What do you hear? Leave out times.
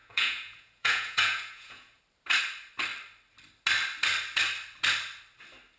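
Pneumatic hardwood floor stapler being struck and fired, staple after staple.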